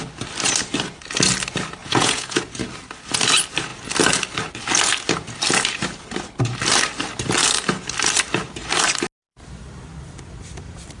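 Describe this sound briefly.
Hands pressing and kneading slime.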